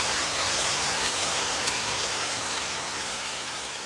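Steady rain falling, with a few sharper drop splashes through it, slowly fading near the end.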